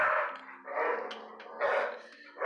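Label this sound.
dog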